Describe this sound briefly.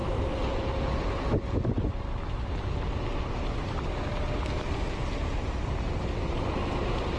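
Wind buffeting the camera microphone over the rolling noise of mountain-bike tyres on asphalt during a fast descent.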